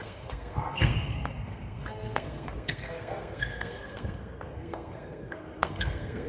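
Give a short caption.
Table tennis ball clicking off long-pimple paddle rubbers and the table in an irregular backhand rally, with more ball strikes from neighbouring tables in a hall.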